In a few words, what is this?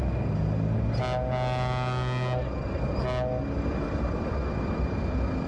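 truck horn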